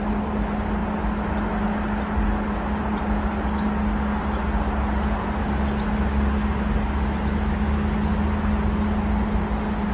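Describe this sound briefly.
Diesel locomotive approaching in the distance: a steady low engine hum and rumble.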